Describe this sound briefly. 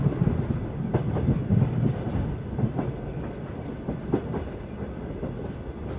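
Train running on rails: a steady rumble with irregular clickety-clack of the wheels over rail joints.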